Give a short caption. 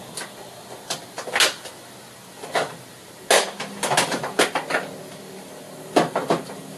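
Clicks and knocks of craft supplies being handled and searched through.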